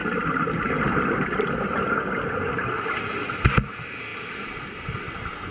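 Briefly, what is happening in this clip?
Scuba diver breathing underwater through a regulator.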